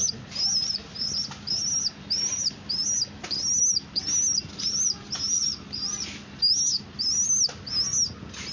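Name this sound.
pigeon chick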